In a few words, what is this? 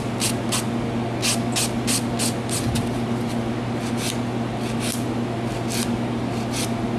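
nail file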